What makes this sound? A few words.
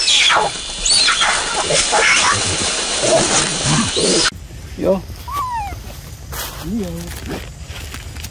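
monkey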